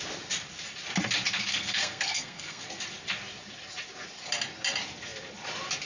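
Irregular metallic clinks and rattles from a wire-mesh cage and a metal bowl as a caged fox paws at the wire and mouths the bowl. The loudest clatter comes about a second in, with another burst of rattling around five seconds in.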